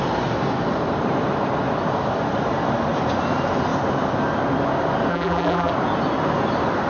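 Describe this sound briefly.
Steady road traffic noise from a main road.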